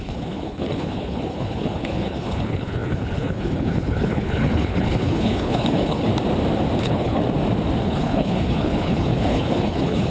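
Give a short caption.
Wind rushing over a hang glider's camera microphone in flight, a dense low rumble.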